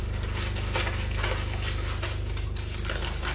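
Two pairs of scissors snipping through folded paper in short, irregular cuts, over a steady low hum.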